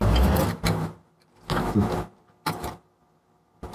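Handling noise from small repair hand tools: four short knocks and scrapes, irregularly spaced, the first and longest with a dull low bump. It fits tools being set down and picked up while a small ribbon-cable connector is freed from a laptop logic board.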